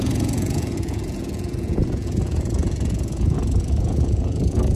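Go-kart engines running steadily as the karts circle the track, a continuous low motor drone.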